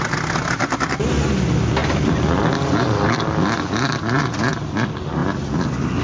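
Subaru Impreza rally car's turbocharged flat-four engine revving hard, its pitch rising and falling through gear changes as it passes at speed. In the first second there is a rapid crackle of clicks.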